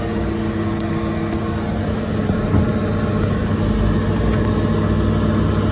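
Steady hum from the powered-up Haas VF-0E CNC mill's electrical cabinet, with a light knock about two and a half seconds in.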